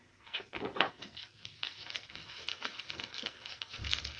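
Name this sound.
packaging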